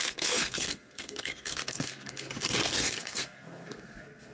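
Foil wrapper of a hockey card pack being torn open and crinkled by hand, in a quick run of crackling rips that stops about three and a half seconds in.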